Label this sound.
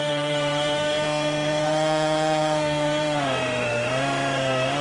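chainsaw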